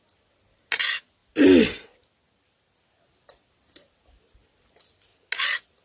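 A woman clears her throat once, a short sound falling in pitch about one and a half seconds in. A metal spoon scrapes briefly across her plate later, with a few small clicks near the end.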